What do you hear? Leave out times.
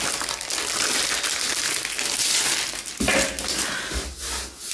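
Clear plastic sleeve crinkling as it is slid and pulled off a rolled diamond painting canvas.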